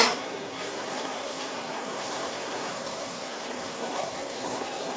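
A single sharp knock about a fifth of a second in, the loudest thing here, then a steady rushing noise with a low hum under it.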